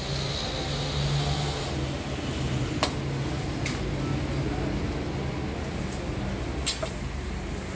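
Busy food-stall background with a steady low hum and some voices, and a few sharp clinks of a metal serving spoon against the pot and plate, about two and a half, three and a half and six and a half seconds in.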